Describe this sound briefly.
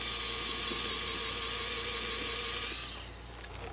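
Cordless DeWalt drill running under load as it drills out steel rivets on a seatbelt anchor bracket.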